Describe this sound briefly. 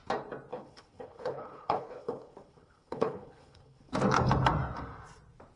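Handling and work noise.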